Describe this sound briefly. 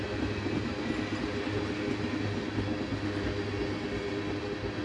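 Freight train tank cars rolling past: a steady rumble of steel wheels on the rails, with some clickety-clack.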